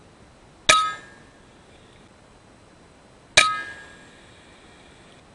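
Two shots from an FX Impact M3 .22 PCP air rifle, nearly three seconds apart. Each is a sharp crack followed by a brief metallic ring.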